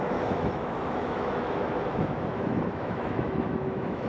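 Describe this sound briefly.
Freight train's boxcars rolling around a curve: a steady rumble of steel wheels on rail.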